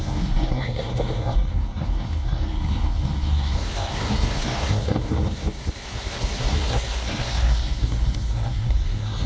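Steady low rumble of a moving vehicle's engine and road noise, heard from inside the cabin.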